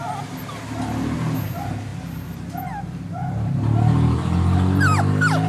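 Terrier-cross puppy whimpering and yipping in short high whines, over a steady low drone that grows louder about three and a half seconds in.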